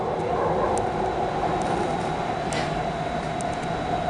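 Inside an MTR Ma On Shan line C-Train running at speed: a steady rumble of wheels and running gear, with a faint steady high whine and a few light clicks.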